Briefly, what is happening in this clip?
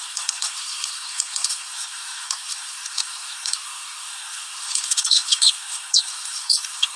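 Great tits at a fat feeder.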